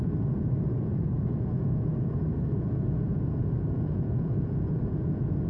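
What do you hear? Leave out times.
Steady cabin noise of an Airbus A220-100 climbing after takeoff: the deep rumble of its Pratt & Whitney PW1500G geared turbofans and airflow, heard inside the cabin from a window seat, with a few faint steady tones above the rumble.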